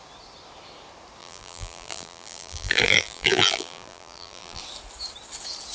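Displaying male western capercaillie giving two harsh, rasping calls about two and a half seconds in, half a second apart, after a couple of faint clicks.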